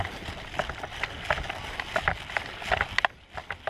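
Running footsteps on dry grass with gear jostling, short knocks about three or four a second, easing off near the end.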